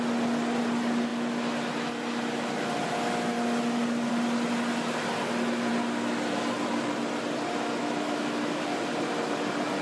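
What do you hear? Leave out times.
Plastic film washing and recycling line running: electric motors, washers and blowers make a loud, steady hum over a constant mechanical rush.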